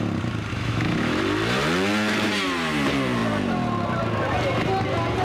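Trials motorcycle engine running at idle, blipped once about one and a half seconds in so its pitch rises and falls back within a second or two, as the rider readies the bike at the foot of an obstacle.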